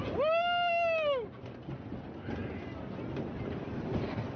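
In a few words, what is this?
person whooping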